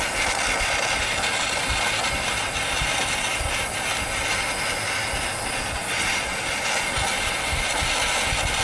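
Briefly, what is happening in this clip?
Handheld gas torch flame hissing steadily while shrinking heat-shrink tubing over spliced wiring.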